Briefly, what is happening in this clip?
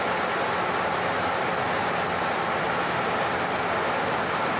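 Steady engine drone and road noise of a public bus heard from inside its cabin as it drives along at a constant pace, with a faint steady low hum under the rumble.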